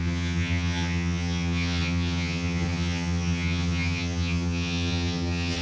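Steady outdoor background rumble with faint, scattered bird chirps.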